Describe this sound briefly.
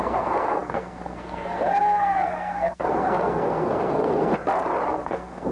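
Skateboard wheels rolling on pavement, picked up by an old camcorder microphone over a steady low electrical hum, with several sharp clacks where the sound suddenly drops or changes.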